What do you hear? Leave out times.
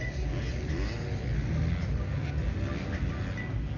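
Motocross bikes racing, their engines revving up and down.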